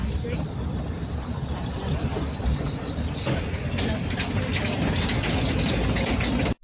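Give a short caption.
Vehicle engine and tyres rumbling as it climbs a mountain road, heard from inside the cabin.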